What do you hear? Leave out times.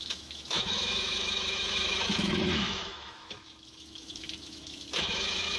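Electric starter cranking a 1975 Mercury 850, an 85 hp two-stroke outboard, in three bursts.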